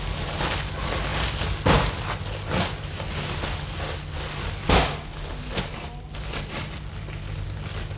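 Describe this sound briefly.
Plastic-wrapped packs of foil and vinyl toy balloons rustling and crinkling as they are handled and sorted. Four sharp, louder crackles are spread through it.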